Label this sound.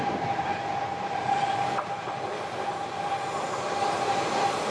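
train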